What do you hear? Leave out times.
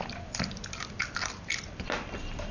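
Close-miked chewing of food, with irregular wet mouth smacks and crisp little crunches.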